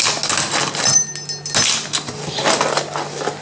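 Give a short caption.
Metal Euro cylinder locks clattering and clinking against each other as a hand rummages through a cardboard box full of them.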